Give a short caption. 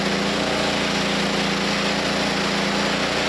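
Pressure washer running steadily, its motor's hum under the loud hiss of the high-pressure jet spraying onto concrete.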